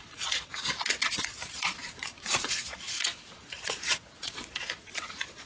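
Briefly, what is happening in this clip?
A sheet of wrapping paper being opened out, folded and creased by hand on a table: spells of rustling and crinkling with sharp crackles, broken by short pauses.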